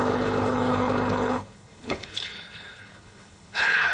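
Pod coffee machine's pump humming steadily as it pushes water through a packed reusable pod, then cutting off abruptly about one and a half seconds in. A click follows, and a short, louder noise comes near the end.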